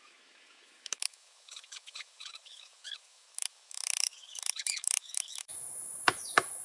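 Wooden mallet knocking against a tree trunk while cutting into a wild honeybee nest: scattered knocks and scrapes, then three quick sharp strikes near the end. A steady high insect hiss sets in suddenly just before those strikes.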